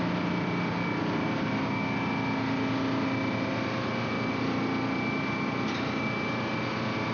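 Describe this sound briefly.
Engine-driven sawmill cutting through an oak log: the engine runs steadily under load.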